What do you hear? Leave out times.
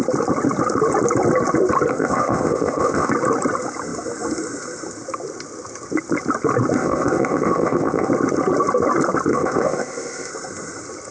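Scuba diver breathing through a regulator underwater.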